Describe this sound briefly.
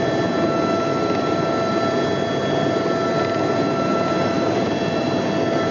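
Airbus helicopter's turbine engine and rotor running, heard from inside the cabin: a steady whine of several held tones over a dense rumble.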